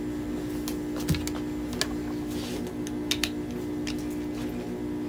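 Nylon bridal illusion tulle being lifted and handled, giving scattered light crackling clicks, over a steady low hum.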